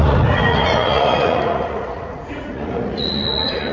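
Players' voices in a large, echoing gym hall, with a low ball thump at the very start. Near the end comes one short, steady referee's whistle blast.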